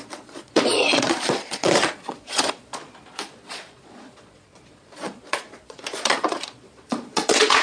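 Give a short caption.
Plastic cat-food bowls and a plastic storage bin of dry cat food being handled: repeated knocks and clatters of plastic.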